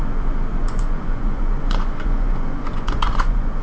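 Computer keyboard keys and mouse buttons clicking a handful of times, several bunched together about three seconds in, over a steady low hum.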